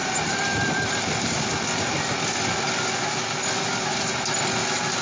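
Sonalika tractor's diesel engine running steadily while it pulls a straw reaper, with the reaper's machinery running behind it as it cuts and chops wheat stubble into straw (tudi).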